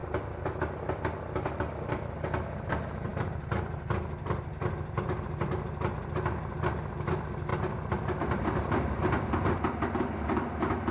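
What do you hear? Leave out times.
Jawa 350 two-stroke twin motorcycle engine idling with a steady, rapid pulsing rumble through the exhaust.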